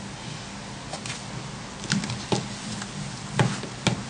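A few faint, sharp clicks and taps, about five in the second half, the last near the end the loudest, over a low steady hum.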